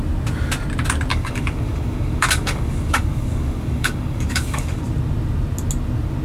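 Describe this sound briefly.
Irregular single key presses, sharp clicks, on a Feker DIY-JJK84 mechanical keyboard kit with hot-swap sockets, made while checking that a switch socket works.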